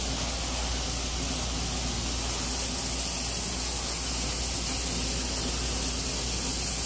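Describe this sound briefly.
Jonsen SGP1000 wide-belt and planetary abrasive barrel deburring machine running steadily: a constant hissing machine noise over a low hum.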